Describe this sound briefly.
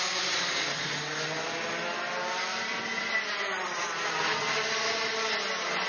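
A pack of racing kart engines running together at several pitches, each rising and falling as the karts accelerate, lift and pass by.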